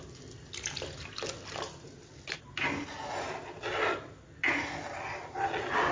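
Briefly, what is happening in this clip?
Spoon stirring thick boiled lentils (dal) in a metal pan, wet squelching and scraping in irregular bursts.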